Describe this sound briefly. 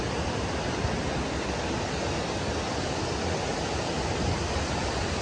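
Steady rushing noise of surf breaking along a sandy shore.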